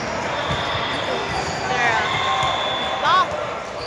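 A ball bouncing on a hardwood gym floor and athletic shoes squeaking on the court, with a sharp squeak about three seconds in, over background voices.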